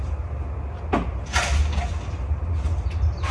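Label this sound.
chainsaw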